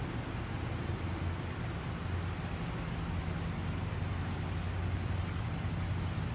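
Heavy rain falling steadily and pattering on the ground and plants, over a steady low rumble.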